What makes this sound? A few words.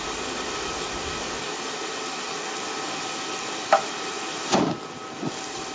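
frying pan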